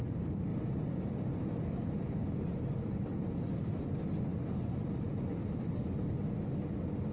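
Steady cabin noise inside an Airbus A319 airliner on descent: an even, low rush of engine and airflow noise.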